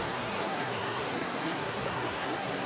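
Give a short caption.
Floodwater rushing along a city street: a steady, unbroken rush of fast-moving water.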